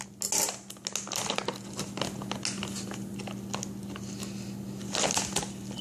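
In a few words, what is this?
plastic bag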